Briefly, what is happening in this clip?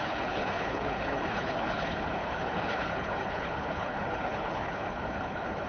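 A train running on the track: a steady rumble of wheels on rail that eases off slightly.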